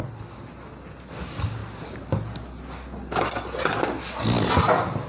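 A thin metal scraper prying and scraping at the edge of a plastic circuit-board cover, with irregular scrapes and small clicks of plastic, busiest in the second half.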